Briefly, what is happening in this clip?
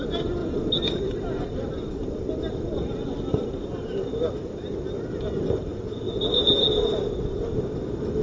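Distant shouts and calls of players during a small-sided football match, over a steady low background rumble.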